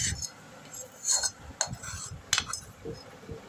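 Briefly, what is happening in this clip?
A metal spoon scraping and clinking against a pan and a stainless steel mixer jar as cooked gongura leaves are scooped across, in a run of irregular clinks and scrapes.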